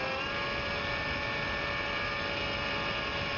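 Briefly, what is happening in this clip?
Model airplane's motor and propeller whine, heard from on board with wind rush over the airframe.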